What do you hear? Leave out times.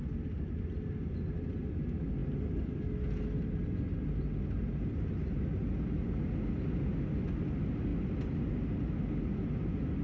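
Steady low rumble of an Airbus A321-200 airliner heard from inside the cabin.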